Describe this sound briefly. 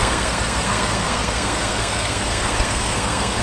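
Steady outdoor background noise with a continuous high insect trill.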